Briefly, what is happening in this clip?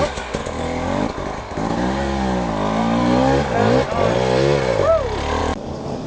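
Enduro dirt bike engine revved hard over and over, the pitch swinging up and down, while the bike sits bogged on a steep slope and gives off heavy smoke.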